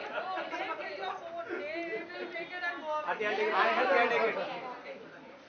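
Several people talking over one another in indistinct chatter, loudest about three and a half seconds in and fading near the end.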